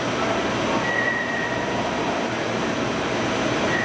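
Mazak Megaturn vertical turning center running: a steady mechanical hum and hiss, with a brief high whine about a second in.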